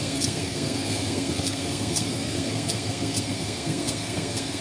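Steady hiss of tomato masala cooking in a karahi on a gas stove, with light, sharp clicks about twice a second as a knife cuts fresh coriander leaves into the pan.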